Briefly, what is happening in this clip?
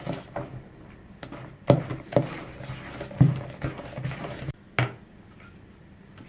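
Metal wire whisk stirring thick revani batter in a plastic bowl, with irregular light clicks and taps as the wires knock the bowl's side and a soft squelch of the batter.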